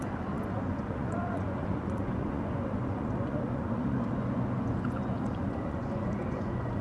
night sounds in boat marina, Helsinki
recorded during the emporal soundings workshop